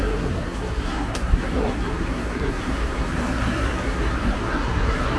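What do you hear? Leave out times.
City street traffic.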